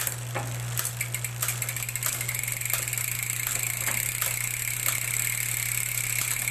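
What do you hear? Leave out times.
Bicycle drivetrain spinning: a 10-speed chain running over an 11-46T cassette through an LTWOO A7 rear derailleur, with a steady whir and hum and repeated clicks as it shifts between cogs.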